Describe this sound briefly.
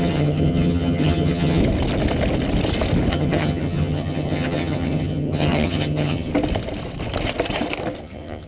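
Downhill mountain bike at speed on a rough dirt trail, heard from a helmet-mounted camera: wind buffeting and the rumble and rattle of tyres, chain and suspension over the ground.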